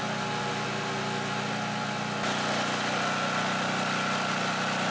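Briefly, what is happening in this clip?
Coleman Vertex portable generator's engine running steadily under the load of an electric air compressor.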